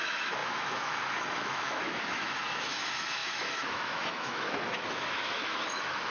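Steady machinery noise of a log conveyor at a mill's bucking station, running as it carries a trimmed peeler block.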